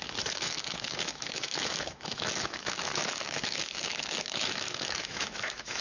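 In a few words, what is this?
plastic bag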